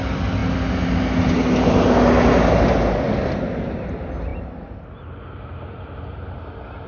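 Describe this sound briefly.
Loaded semi trucks passing on a highway one after another. Two pass-bys swell and fade.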